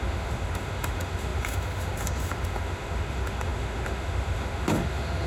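Steady rush of a shallow river, with a light click about one and a half seconds in and a sharp knock, the loudest sound, about four and a half seconds in.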